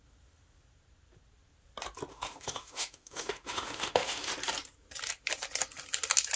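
Foil Yu-Gi-Oh! booster pack wrapper crinkling and crackling as it is handled and torn open. It starts about two seconds in and grows louder toward the end.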